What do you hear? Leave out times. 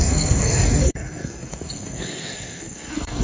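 Steady high-pitched insect chorus, typical of crickets.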